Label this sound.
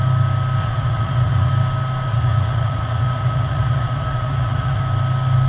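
CNC machine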